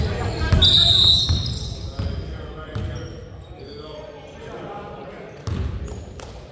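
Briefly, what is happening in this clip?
A basketball being dribbled and bouncing on a hardwood gym floor, many sharp thuds echoing in a large gymnasium, over players' voices calling out.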